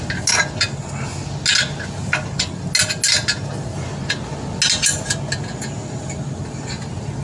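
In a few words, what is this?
wrench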